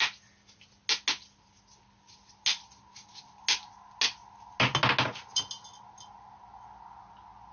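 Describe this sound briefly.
A hard plastic bath bomb mould tapped and knocked against the rim of a stainless steel mixing bowl in quick clusters of clinks, knocking excess bath bomb mixture back into the bowl.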